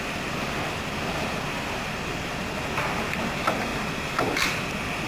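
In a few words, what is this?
flute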